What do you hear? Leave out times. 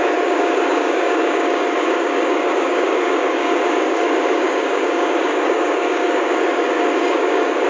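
Steady, loud machinery noise of a ship's engine room.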